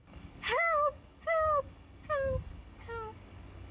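A high human voice calling out four times, each call falling in pitch and each shorter and fainter than the last, imitating a distant horse calling for help.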